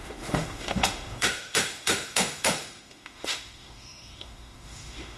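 Hammer tapping on a Land Rover's rear brake rotor: a string of sharp metal strikes about three a second, then two louder, ringing strikes near the end. The blows seat the rotor flat on the hub while the retaining bolt is held tight.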